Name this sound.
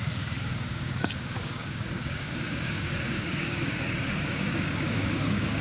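vehicle engine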